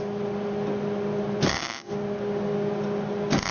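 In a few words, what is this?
MIG welder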